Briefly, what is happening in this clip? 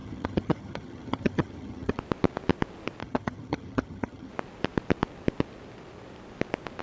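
Irregular crackling static.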